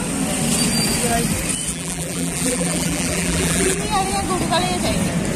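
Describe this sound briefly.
Street traffic: a motor vehicle engine, such as a passing or idling motorcycle, runs steadily under scattered voices of people talking nearby.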